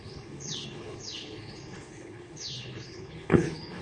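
A bird's faint, repeated chirps, each a quick high note sliding downward, several seconds apart. A single sharp click about three and a half seconds in.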